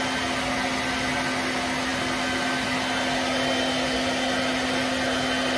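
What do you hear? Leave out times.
Handheld electric hair dryer running steadily, blowing warm air onto a damp dog's fur: an even rush of air with a steady low hum.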